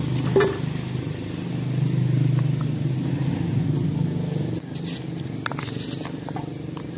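Knife slicing a red onion and fingers peeling garlic cloves: a handful of short, crisp cuts and clicks. Under them a steady low hum that drops away about four and a half seconds in.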